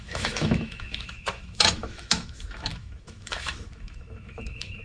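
Several sharp metal knocks and clunks from a Bowstep trailer-mounted boat step ladder as it is stepped on and then handled at its tongue mount, the loudest about two seconds in.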